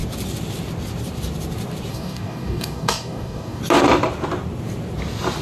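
A spice shaker being handled on a kitchen countertop: two light clicks about two and a half seconds in, then a sharp knock as the bottle is set down about three and a half seconds in, followed by a few soft taps, over a steady low hiss.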